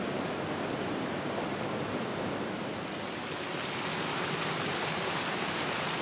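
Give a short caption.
Small waterfall splashing into a shallow pool.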